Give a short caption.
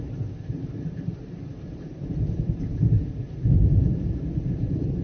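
Thunder rolling after a nearby lightning flash.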